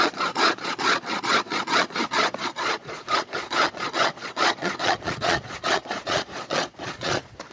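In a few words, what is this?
hand saw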